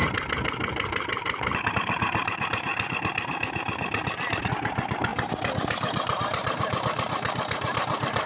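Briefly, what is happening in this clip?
Small stationary diesel engine running the tube-well drilling rig, with a steady rapid firing beat.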